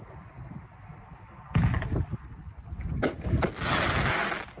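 500 gram consumer firework cake shots bursting: a loud boom a little under two seconds in, two sharp reports about three seconds in, then about a second of crackling hiss as the gold glitter ring bursts burn out.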